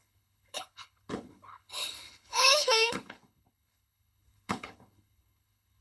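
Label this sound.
child laughter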